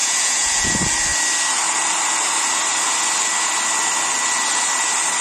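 Nova NHP-8100/05 1200 W foldable hair dryer running, blowing air with a steady high-pitched motor whine over the rush of air. There is a brief low rumble about half a second in.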